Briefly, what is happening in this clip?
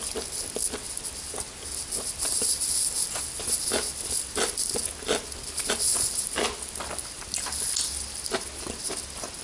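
Close-up eating sounds of fried chicken wings eaten by hand: chewing and crunching with a scattered run of small clicks and mouth smacks, and fingers pulling the meat apart.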